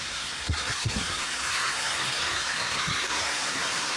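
Steady hiss with three short, dull low thumps, about a second in, just after, and near three seconds: handling bumps from a handheld phone camera being moved about.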